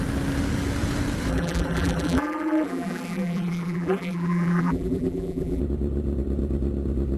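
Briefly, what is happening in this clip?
Sport motorcycle engine accelerating hard.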